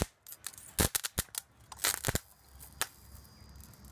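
Sharp snapping cracks of electrical arcing where a metal bar makes loose, intermittent contact across the output terminals of a homemade high-current transformer (an arc welder transformer rewound with railway cable), several in quick succession in the first half. A low steady hum comes in about halfway as the transformer carries load.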